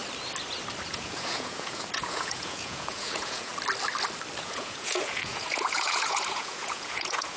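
Water splashing as a large hooked fish thrashes at the surface, a few sharp splashes in the second half over a steady outdoor hiss.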